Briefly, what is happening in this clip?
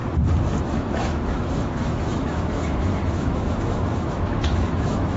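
Small paint roller rolling primer over a fiberglass boat hull: a soft, steady rubbing.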